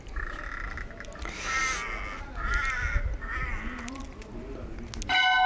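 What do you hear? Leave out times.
Crows cawing in short calls.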